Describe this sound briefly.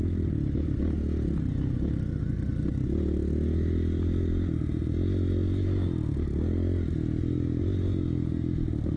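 Kawasaki KLX150 dirt bike's single-cylinder four-stroke engine under way on a motocross track. Its pitch rises and falls over and over as the rider works the throttle and gears through the hills and turns.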